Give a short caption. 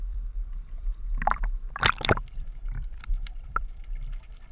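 Seawater splashing and slapping against a waterproof action-camera housing at the surface, a scatter of sharp splashes over a low rumble.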